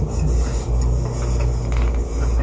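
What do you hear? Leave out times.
A person eating: chewing, with many short clicks of a spoon and chopsticks against a plastic bowl, over a steady low hum.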